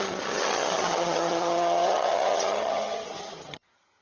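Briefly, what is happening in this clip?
Rally car engine at full throttle as the car passes close by, with tyre and road noise.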